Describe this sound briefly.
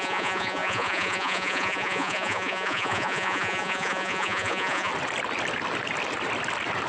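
Mountain stream running steadily, a dense bubbling and trickling rush of water.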